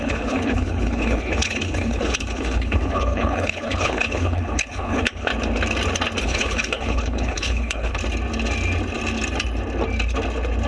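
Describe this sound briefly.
In-cabin sound of a Mitsubishi Lancer Evo rally car driven flat out on a gravel stage. Its turbocharged four-cylinder engine revs up again and again through the gears over a constant clatter of stones striking the underbody and the stripped cabin rattling.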